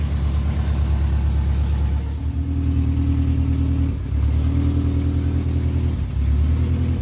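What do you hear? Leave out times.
Honda K24 four-cylinder engine swapped into a Civic starting for the first time.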